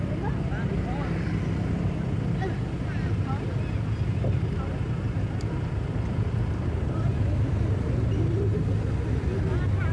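A steady low rumble, like a vehicle engine or traffic nearby, with faint voices and short high chirps scattered over it.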